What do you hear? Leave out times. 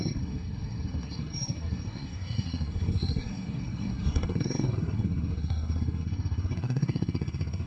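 Many motorcycles and scooters running together as they pull away and cross the railway tracks: a steady, loud drone of small engines, with short high chirps scattered through it.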